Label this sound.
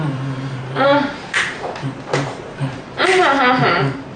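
human voice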